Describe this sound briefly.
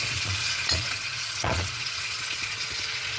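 Pineapple pieces frying in butter and powdered sugar in a pan, a steady sizzle.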